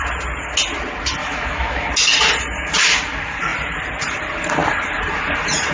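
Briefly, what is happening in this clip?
Stainless-steel kitchen fittings being handled: a series of sharp metal knocks and clicks as steel counter lids and doors are opened and closed.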